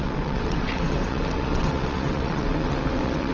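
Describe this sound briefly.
Dennis Trident 2 double-decker bus under way, heard from the upper deck: a steady engine and road rumble with scattered rattles and clicks from the body and fittings.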